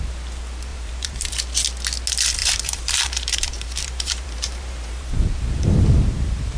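Wrapper of a 2013 Bowman baseball card retail pack torn open and crinkled by hand: a run of sharp crackles lasting about three seconds. A low, muffled handling sound follows near the end.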